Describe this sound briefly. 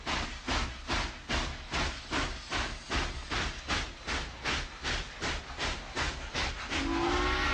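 Steam locomotive working.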